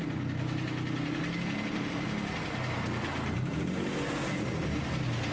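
Infiniti G35's 3.5-litre V6 engine running steadily; this engine has a serious rod knock from a heavily damaged bottom end.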